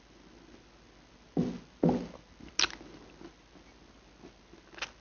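Close-up mouth sounds of eating a thick, sour-cream-like paste of edible Astana clay mixed with water: a couple of soft, wet smacks about a second and a half to two and a half seconds in, then a sharp click near three seconds and another near the end.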